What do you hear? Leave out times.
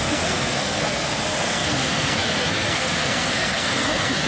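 Waterfall plunging into a rock pool: a steady rushing of falling water.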